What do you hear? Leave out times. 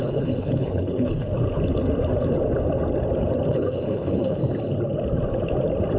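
Underwater sound in a pool: a steady low rush of water noise.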